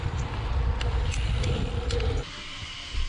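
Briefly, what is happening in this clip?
Bike tyres rolling over wooden ramps and runways, a low rumble with sharp clicks and creaks from the boards and the bike.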